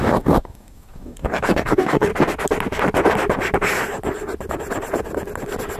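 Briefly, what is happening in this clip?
Close-miked scratching and rapid crackly scraping from an ASMR ear-cleaning tool worked against the microphone.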